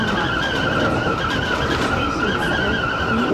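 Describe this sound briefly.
Kintetsu express train running, its steel wheels squealing steadily: a high, wavering squeal held the whole time over the rumble of the running gear.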